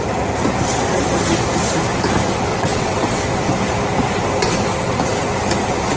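Pork and tomatoes sizzling steadily as they sauté in a stainless steel pan, with a spatula knocking against the pan three times as the mixture is stirred.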